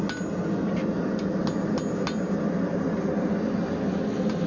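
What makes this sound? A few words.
hammer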